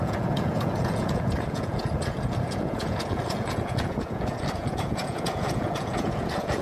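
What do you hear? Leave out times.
An engine running steadily.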